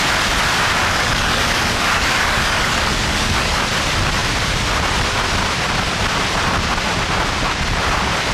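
Steady wind rush on the microphone of a 1999 Yamaha YZF-R6 riding at road speed: a loud hiss with rough, low buffeting underneath.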